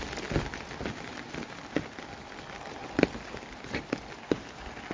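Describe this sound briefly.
Light rain falling: a steady hiss with irregular close taps of drops.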